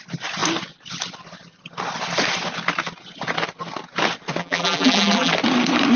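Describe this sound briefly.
Clothing fabric rustling and brushing close to the microphone in irregular bursts as garments are handled and put on.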